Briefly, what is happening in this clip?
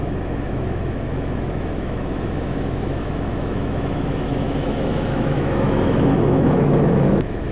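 Car cabin road and engine noise while driving at highway speed, heard from inside the car.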